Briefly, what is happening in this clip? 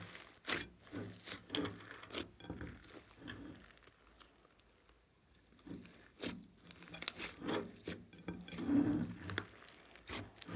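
Hands kneading and squeezing sticky slime: wet squelching with many sharp clicks and pops, in irregular bursts with short pauses.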